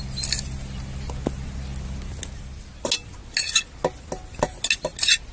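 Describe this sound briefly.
Metal spoon clinking and scraping against a ceramic bowl as cooked rice is stirred with saffron water.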